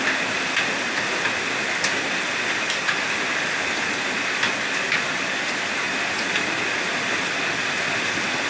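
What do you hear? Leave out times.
Steady rain hiss with over a dozen sharp, irregular ticks of drops landing close by.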